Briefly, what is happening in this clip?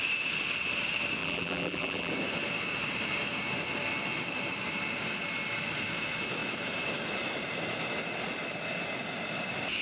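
Jet engines of a B-1B Lancer, its four General Electric F101 turbofans, running on the flight line as the bomber taxis: a steady high whine over a broad rushing noise.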